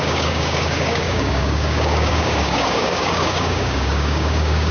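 Steady low hum of a boat engine, with water rushing and splashing.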